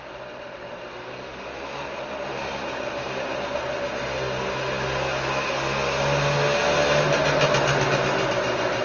Poznan, underground parking lot - scooter
riding my scooter around the garage and the recorder. great, grainy, dense reverb.